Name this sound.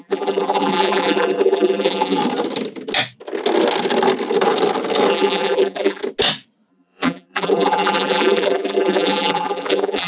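magnetic balls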